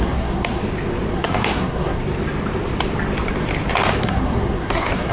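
Layers of a plastic 3x3 Rubik's cube being twisted by hand: faint, irregular clicks about once a second, the clearest about three and a half seconds in.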